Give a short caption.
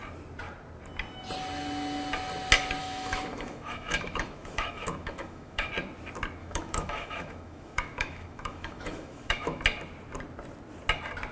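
Ratchet strap being tightened in short strokes of its handle, the ratchet clicking irregularly while it tensions against the heavy robot arm.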